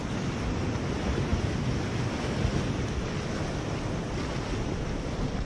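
Whitewater river rapids rushing, with water splashing right around the kayak: a steady, unbroken wash of noise.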